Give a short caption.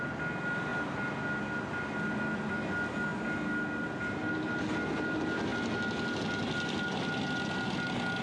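Freight train of covered hopper cars rolling past at a grade crossing, steel wheels rumbling and clattering over the rails in an uneven, pulsing din. Steady high ringing tones run through it, from the crossing's warning bell ringing continuously while the signals are active.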